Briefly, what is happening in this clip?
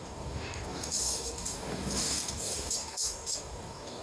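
Hand tools scraping and knocking on ceramic tile during tiling work.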